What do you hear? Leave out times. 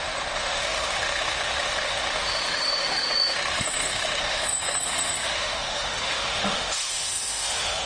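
Diesel engine of an eight-wheeled MAN trial truck running steadily under load as the truck crawls over a steep dirt mound.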